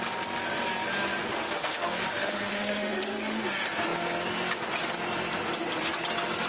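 Rally car engine at full effort, heard from inside the cabin, its note rising and dropping through gear changes, with loose gravel spraying and rattling against the underbody.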